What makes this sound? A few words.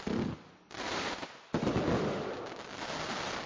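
firework battery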